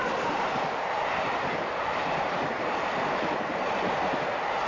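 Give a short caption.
HO-scale model train running past close by at speed, its coaches' wheels rattling steadily on the track.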